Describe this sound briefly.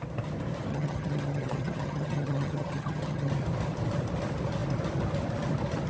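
10¼-inch gauge miniature steam train running steadily along the track with passengers aboard.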